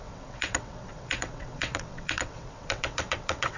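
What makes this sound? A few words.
keyboard button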